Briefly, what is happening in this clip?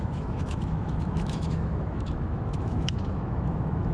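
Scattered short scrapes and clicks on a concrete ledge at irregular intervals.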